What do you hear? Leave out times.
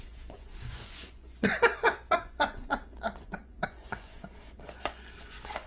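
Plastic shrink wrap being torn and crinkled off a cardboard trading-card box, among clicks and knocks as the box is handled and its lid opened.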